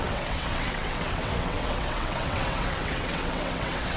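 Steady, even rushing noise of falling water.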